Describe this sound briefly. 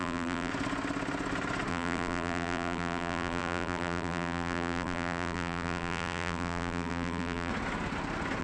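Diesel engine of a heavy-haul hydraulic axle trailer rig running steadily at close range as the rig moves slowly under a 240-ton transformer load.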